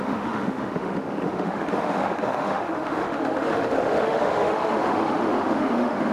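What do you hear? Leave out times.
A rubber ball held to the mouth and worked with both hands right against the microphone makes a loud, continuous rubbing and buzzing noise.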